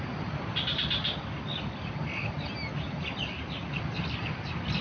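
Wild birds chirping: a quick run of short, high chirps about a second in, then scattered single chirps and short whistled notes, faint over steady outdoor background noise.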